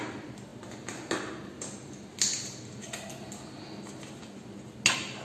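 An oats canister being opened by hand: a few short clicks and crinkles as its plastic lid is worked loose and handled, the sharpest about two seconds in.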